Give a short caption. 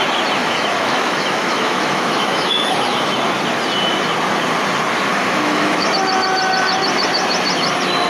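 Birds calling over a steady background hiss.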